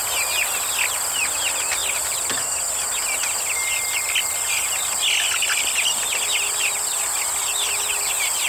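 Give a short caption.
Outdoor insect chorus: a steady high-pitched drone of insects, with many short chirps scattered over it.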